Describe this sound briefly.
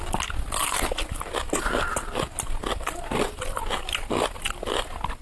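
Close-miked eating.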